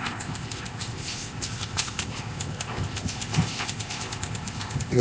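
Shimano rear hub's freehub ticking as the rear wheel turns: a run of light, quick clicks that grows denser and more even over the last few seconds.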